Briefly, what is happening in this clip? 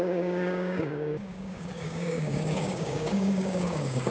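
Citroën C3 R5 rally car's turbocharged 1.6-litre four-cylinder engine driven hard, its revs climbing and dropping again and again through gear changes and braking as the car approaches and passes.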